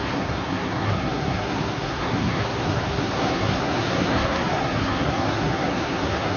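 Heavy rain falling on a car's roof and windshield, heard from inside the cabin as a steady, dense hiss.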